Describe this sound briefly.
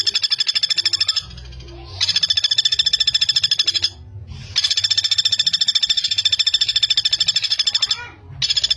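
Common flameback woodpecker (pelatuk bawang) calling in long, fast rattling trills of rapid, evenly spaced notes at a steady pitch.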